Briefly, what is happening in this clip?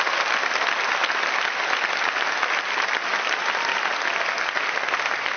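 Theatre audience applauding after a ballet number.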